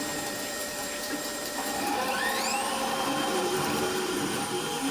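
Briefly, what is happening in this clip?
Raimondi tower crane's electric drive motors heard from the operator's cab, over a steady hum.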